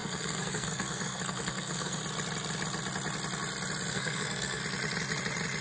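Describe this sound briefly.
MBK 51 Magnum Racing moped's 100 cc twin-cylinder two-stroke engine idling steadily.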